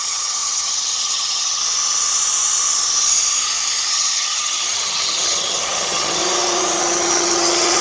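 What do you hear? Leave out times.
Milling machine running.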